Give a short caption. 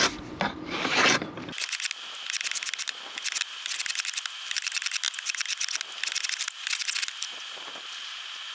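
Hand block plane shaving a small wooden strip.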